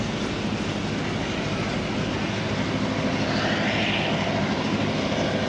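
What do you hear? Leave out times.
Railway train running, a steady heavy noise that slowly eases off.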